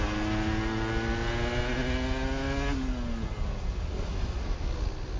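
Aprilia RS 125's two-stroke single-cylinder engine accelerating hard, its pitch rising steadily for about three seconds, then dropping away abruptly as the revs fall off. Wind rushes over the onboard microphone throughout.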